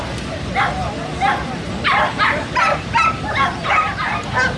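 A dog barking over and over in short, sharp barks, a few at first and then about three a second through the second half.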